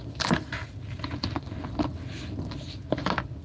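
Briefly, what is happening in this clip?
Dry grey powdery blocks crumbled and crushed by hand over a plastic basin: irregular soft crunches and crackles as chunks break apart, with crumbs and powder falling into the tub.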